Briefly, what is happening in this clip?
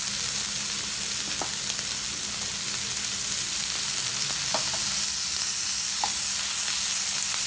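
Shrimp sizzling in a hot skillet as they go in and are stirred, the spatula clicking and scraping against the pan.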